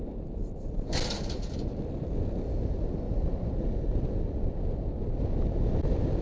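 Wind buffeting a helmet camera's microphone high on a tower, a steady low rumble throughout, with a short louder burst of noise about half a second in.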